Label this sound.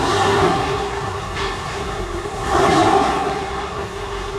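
car engine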